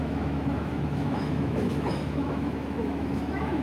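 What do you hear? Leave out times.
Passenger train coaches rolling slowly past along a station platform, a steady rumble of wheels on the rails.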